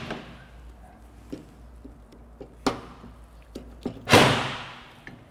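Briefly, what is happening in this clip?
Hammer striking a socket held on a propshaft universal joint's bearing cap.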